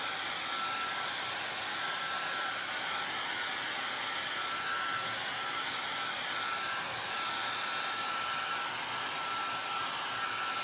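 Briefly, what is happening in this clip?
Small handheld hair dryer running steadily, drying wet paint. A steady rush of air carries a thin, constant whine, and its tone wavers slightly as the dryer is moved over the surface.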